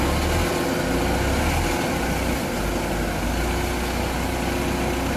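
Engines of a tracked rice combine harvester and a small tracked cart running steadily as the cart tries to tow the combine, bogged down in deep mud, up out of the field.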